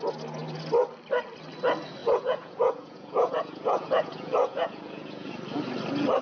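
Stray dogs barking, a string of about a dozen short barks at an uneven pace, then a gap of about a second and one last bark near the end.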